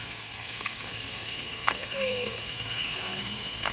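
Steady high-pitched drone of rainforest insects, with two faint short whistles, one about one and a half seconds in and one near the end.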